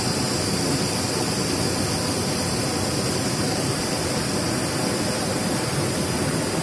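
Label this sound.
stream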